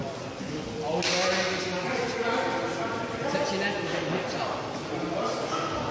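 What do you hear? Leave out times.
Indistinct chatter of spectators talking in a large sports hall.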